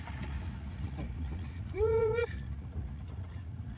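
Steady low rumble of road and engine noise inside a car's cabin at highway speed. About two seconds in, a brief loud pitched sound rises slightly, holds for half a second, then stops suddenly.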